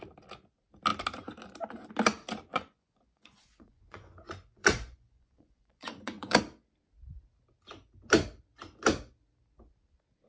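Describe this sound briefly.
Fire-Lite fire alarm pull station being worked by hand.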